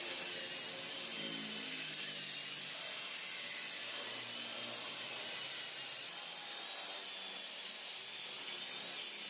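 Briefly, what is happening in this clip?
Electric rotary polisher running with a high, slightly wavering motor whine as its pad works compound into dull car-door paint.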